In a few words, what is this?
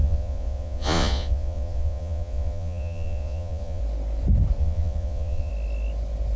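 wildebeest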